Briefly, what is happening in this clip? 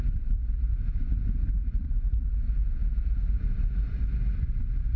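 Jeep Patriot driving along a wet dirt track: a steady low rumble of engine, tyres and wind noise that keeps on without a break.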